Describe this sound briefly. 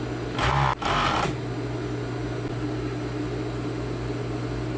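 Industrial overlock machine running steadily, stitching the edge of knit fabric, its motor giving a constant hum. A few brief knocks break in.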